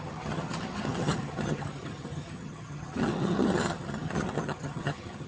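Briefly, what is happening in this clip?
Caterpillar excavator running while its bucket works through demolition debris, with irregular crashes and clatter of broken metal and timber over the steady engine.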